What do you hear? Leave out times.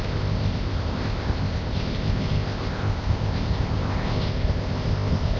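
Steady road and wind noise of a vehicle moving at highway speed, heard from inside the cab with wind buffeting the microphone.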